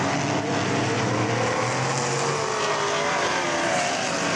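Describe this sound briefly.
A field of stock cars racing on an oval track, several engines overlapping and rising and falling in pitch as the cars pass.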